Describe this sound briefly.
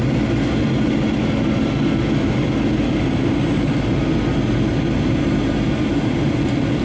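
Steady cabin drone of a Boeing 737-800 on approach, heard over the wing.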